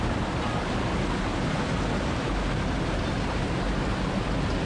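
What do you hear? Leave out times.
Steady rushing of water cascading over rocks in a rocky river gorge, an even noise with no breaks.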